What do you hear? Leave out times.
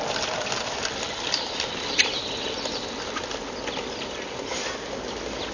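Mountain bikes riding away over cobbles.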